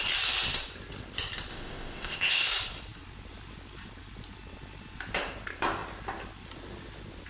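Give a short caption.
Chrome rail and its clear plastic dish being handled and fitted into a wall bracket: scattered clicks, taps and short scrapes of metal and plastic, coming in small clusters with pauses between.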